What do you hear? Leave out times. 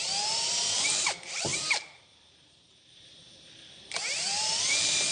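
Cordless drill boring holes into the round wooden top of a lantern.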